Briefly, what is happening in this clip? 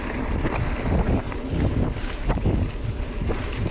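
Wind rushing over the microphone of a camera on a mountain bike being ridden hard, with irregular knocks and rattles from the bike over rough ground.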